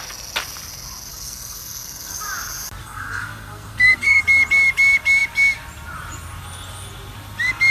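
A bird calling: a run of seven short, high whistled notes, about four a second, then three more near the end.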